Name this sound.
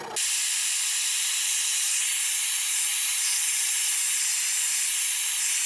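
belt grinder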